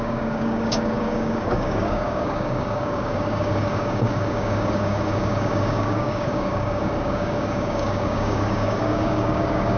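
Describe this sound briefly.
Tractor engine running steadily as the tractor drives, heard from inside the cab, with a constant whine over the hum.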